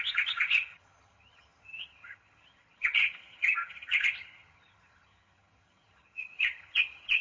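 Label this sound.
bird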